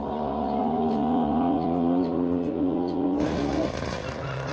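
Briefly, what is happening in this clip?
Drag racing cars accelerating hard down the strip, the engine pitch climbing through each gear and dropping back at every shift, several times over.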